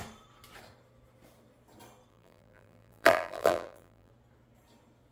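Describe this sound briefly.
Two brief clatters of a metal loaf pan knocking against a wire cooling rack and stone countertop as a baked loaf is turned out of the pan.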